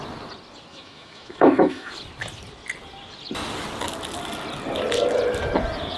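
A single loud sip or slurp from a clay mug about one and a half seconds in, followed by faint chewing and eating sounds.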